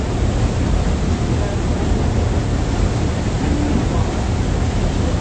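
Bosphorus passenger ferry under way: a steady low engine rumble mixed with the rushing of the wake churning along the hull.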